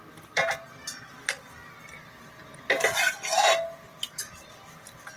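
A metal serving spoon clinking and scraping against a metal cooking pot as mutton curry is spooned onto a layer of rice. There are two sharp clinks in the first second and a half, then a cluster of clanks and scrapes with a brief ring of the pot about three to four seconds in.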